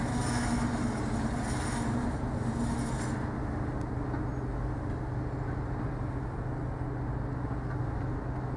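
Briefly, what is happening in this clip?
Freight wagons rolling away on curved track: a steady low rumble of wheels on rails.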